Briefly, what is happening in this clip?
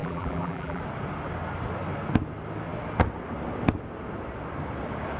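Aerial fireworks shells bursting: four sharp bangs.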